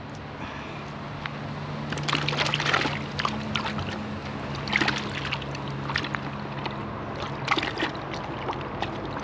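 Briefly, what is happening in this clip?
Water splashing and sloshing in about a dozen short, irregular bursts.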